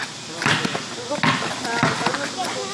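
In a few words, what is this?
basketball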